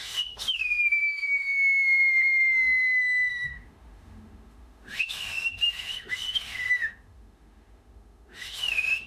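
Turkish whistled language ('bird language', kuş dili), whistled loudly through the fingers by a woman in three phrases. The first is a long note that drops sharply at its start and then slides slowly lower over about three seconds. The second and third are shorter and waver up and down. The whistled message is 'Come here.'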